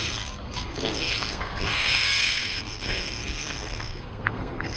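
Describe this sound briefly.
Water sloshing and splashing with wind on the microphone, broken by many irregular clicks and knocks from handling the fishing gear while a hooked fish is played.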